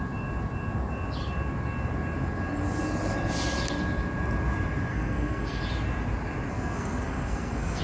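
Low, steady rumble of a distant CSX freight train approaching slowly, out of sight. A faint, steady high ringing is heard over it and stops about three-quarters of the way through.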